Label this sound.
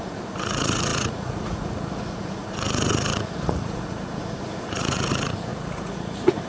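cat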